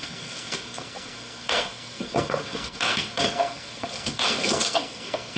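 Two knives chopping carrots on thin plastic cutting mats over a stone counter: irregular sharp taps of the blades hitting the boards, sparse at first and coming thick and fast from about a second in.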